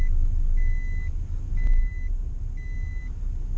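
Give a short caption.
Inside a moving Nissan car.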